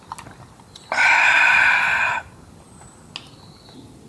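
A loud, breathy, drawn-out exhale of satisfaction after a gulp of a cold drink, lasting about a second and a half, with a few faint clicks around it.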